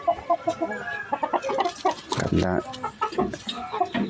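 Chickens clucking: many short, quick clucks from a flock, with one louder, longer call about two and a half seconds in.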